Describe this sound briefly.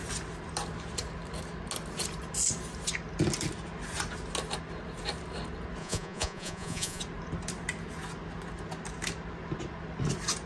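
Frosted plastic cash envelopes being handled and flipped on the rings of a ring binder: soft plastic rustling with scattered small clicks and taps.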